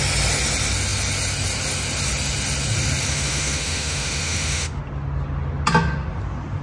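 Aerosol cleaner spraying in a steady hiss onto an oily engine sump and drain plug, cutting off about five seconds in. A single sharp click follows about a second later.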